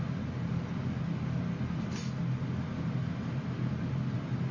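Steady hum of the kitchen range hood fan over a frying pan of tofu, with a single short clink about two seconds in as the pan is stirred with a wooden spatula.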